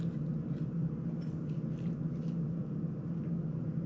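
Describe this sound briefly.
Scattered small clicks and taps of plastic drone parts being handled and fitted together by hand, over a steady low hum.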